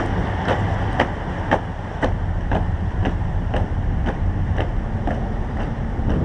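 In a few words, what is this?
marching footsteps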